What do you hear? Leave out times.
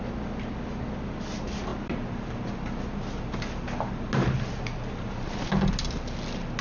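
Kitchen equipment in a waffle shop: a handful of sharp clacks and knocks at uneven intervals over a steady low hum.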